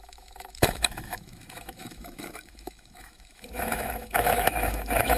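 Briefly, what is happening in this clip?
Water moving around an underwater camera housing just below the surface.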